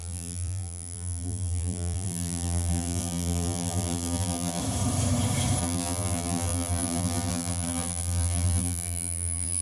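Freight train of covered hopper cars rolling past, its wheels rumbling on the rails. The rumble grows louder through the middle and drops off suddenly near the end.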